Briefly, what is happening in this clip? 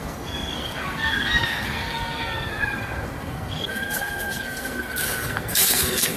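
Birds chirping.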